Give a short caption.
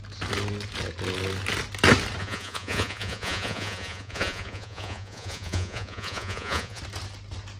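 Clear plastic packaging bag crinkling as it is handled and red plastic model-kit runners are pulled out of it, with quick clicks of the plastic runners.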